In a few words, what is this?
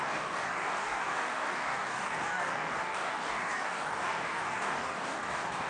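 applause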